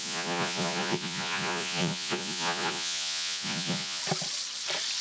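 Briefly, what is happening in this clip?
Small red onions and cherry tomatoes sizzling in hot oil in a large metal pot, with a long-handled metal ladle scraping and knocking against the pot as they are stirred.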